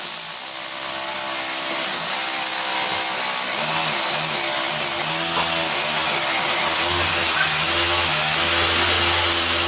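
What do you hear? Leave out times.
Corded electric drill boring into a ceramic wall tile, its motor running steadily under load with the bit grinding through the tile.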